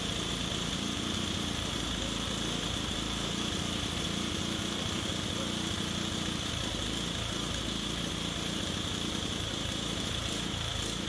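Small engine of a portable generator running steadily and loudly under electrical load.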